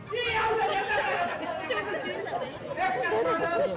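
Speech only: an actor speaking stage dialogue, loud and continuous.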